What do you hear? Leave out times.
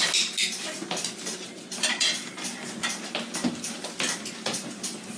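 Light clinking and clattering of hard objects knocking together.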